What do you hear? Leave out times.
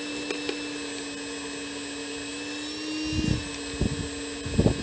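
Homemade vacuum cleaner driven by a hair dryer's fan motor, running steadily: a constant hum with a thin high whine.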